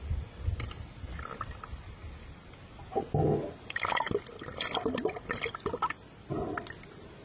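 Sea water splashing and sloshing around a camera as it breaks through the surface, in loud irregular bursts with sharp crackles starting about three seconds in, after faint low rumbles.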